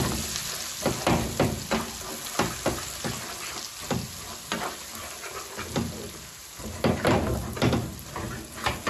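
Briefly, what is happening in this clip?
Minced onion and garlic sizzling in melted butter in a pan while a wooden spatula stirs and scrapes against the pan.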